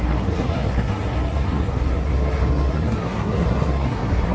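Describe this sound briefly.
Steady city street traffic noise with a heavy low rumble.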